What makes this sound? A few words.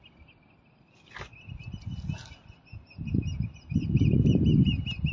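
bird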